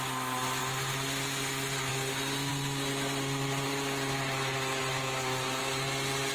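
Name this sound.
moped engine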